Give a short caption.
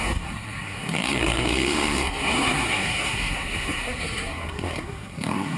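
A 2004 Honda TRX450R quad's single-cylinder four-stroke engine racing on a motocross track. It revs up and falls back again and again as the throttle is worked, over a steady rush of wind and rough-ground noise.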